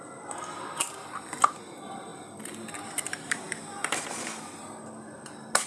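An egg being cracked against a plastic bowl and opened into it: a series of sharp taps and clicks with shell crackle, and a louder click near the end.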